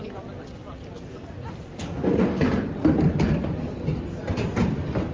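Several young people's voices talking at once, unclear chatter that grows louder about halfway through, with a few short knocks among it.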